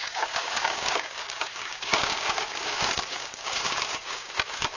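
Dry marsh grass and reeds rustling and crackling in a dense run of small clicks, with a few low thumps in the second half.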